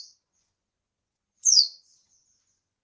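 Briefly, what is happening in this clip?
Female white-eye (pleci) calling.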